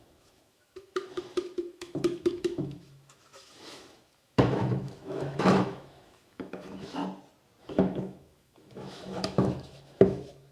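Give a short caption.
Plastic kitchenware being handled on a counter: a blender cup and a plastic funnel knocked, rubbed and tapped while celery powder is poured into a glass spice jar.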